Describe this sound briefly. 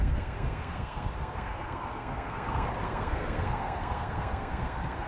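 Wind rushing over an action camera's microphone on a moving road bike, with a steady low rumble and hiss, mixed with the noise of road traffic.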